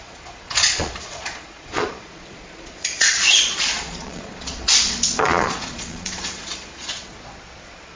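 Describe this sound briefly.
Kapton tape being pulled off its roll and pressed onto an LED matrix panel's surface. It comes as about half a dozen short noisy rips and rubs, spread out with quiet gaps between them.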